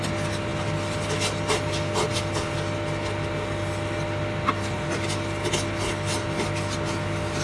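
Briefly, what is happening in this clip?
Wooden spoon scraping and stirring around a stainless steel pot of thick brown sugar syrup, with scattered small scrapes and knocks over a steady low hum.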